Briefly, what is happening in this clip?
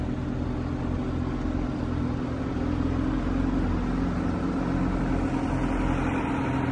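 Mercedes-AMG C43's 3.0-litre twin-turbo V6 with performance exhaust idling steadily.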